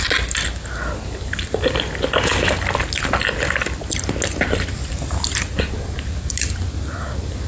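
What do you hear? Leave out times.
Close-miked chewing and mouth sounds of a person eating from a spoon: quiet, with many short wet clicks and smacks scattered throughout.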